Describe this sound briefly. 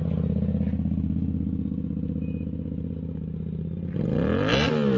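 Hyosung GTR 250's 250 cc V-twin with an aftermarket Mark Performance titanium racing exhaust, running steadily.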